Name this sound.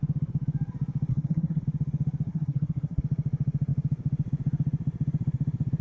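motorcycle engine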